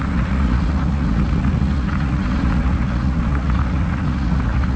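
Steady low rumble of wind on the microphone and bicycle tyres rolling over a wet crushed-limestone trail, with a faint crackle of grit under the tyres and a steady low hum.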